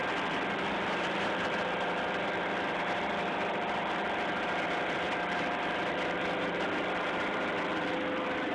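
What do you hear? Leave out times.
Fishing boat's engine running steadily, a loud constant drone heard from inside the wheelhouse.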